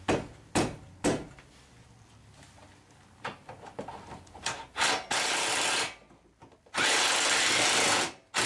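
Four sharp knocks about half a second apart, then a handheld power driver running in bursts as it drives in the rack bolts: a short run, a longer run of over a second, and a brief final blip.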